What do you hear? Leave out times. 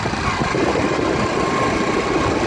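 Motorcycle engine running steadily while the bike rides along, with road noise.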